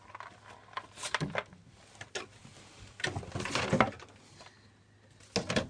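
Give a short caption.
Irregular rustles and knocks in about five short bursts, over a faint low steady hum.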